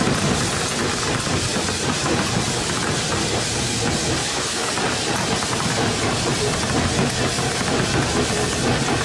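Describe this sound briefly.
A small Porter saddle-tank steam locomotive working hard up a grade running light: a loud, steady hissing of exhaust and escaping steam.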